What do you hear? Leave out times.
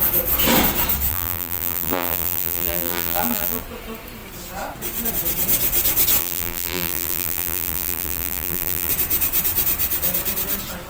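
Colour pencil shading on paper.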